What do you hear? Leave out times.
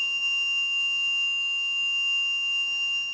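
Arduino alarm buzzer sounding a steady high-pitched tone, triggered as someone walks through the laser beam to the infrared receiver.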